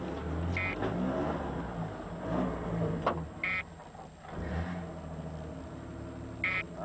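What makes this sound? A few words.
truck engine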